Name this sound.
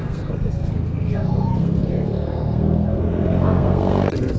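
applause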